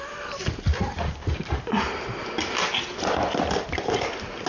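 A dog and a cat moving about at close range, with many irregular short taps and clicks.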